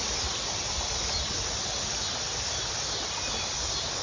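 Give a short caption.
Steady rushing of a creek's water below a footbridge, an even noise with no breaks, over a low fluctuating wind rumble on the microphone. A steady high insect drone runs through it.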